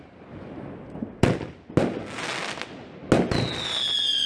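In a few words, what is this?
firework cake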